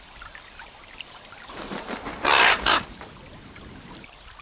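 Young raven giving one harsh, noisy squawk in two quick parts about halfway through, over the faint trickle of running water.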